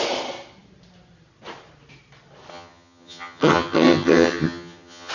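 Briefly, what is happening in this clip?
Toys and objects clattering and knocking as someone rummages through plastic toy bins.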